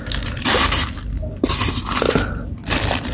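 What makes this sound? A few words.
plastic bag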